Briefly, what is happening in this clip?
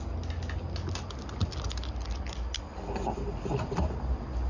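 Pomeranian eating dry kibble from a clear acrylic bowl: irregular sharp clicks of kibble and teeth knocking against the bowl, with crunching.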